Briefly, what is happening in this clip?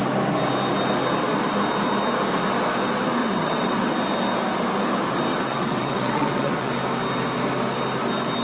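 Steady indoor room noise: a low hum and hiss, with a faint high-pitched whine coming and going.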